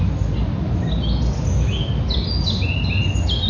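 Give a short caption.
Small birds chirping and calling, many short high notes scattered throughout, over a steady low outdoor rumble.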